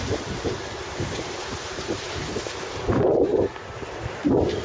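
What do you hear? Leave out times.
Wind noise on the microphone of a handheld camera being carried outdoors.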